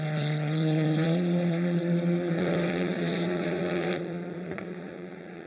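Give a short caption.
TCR touring cars' turbocharged four-cylinder engines at race pace.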